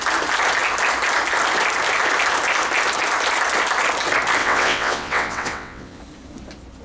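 Audience applauding: dense clapping that holds steady for about five and a half seconds, then dies away.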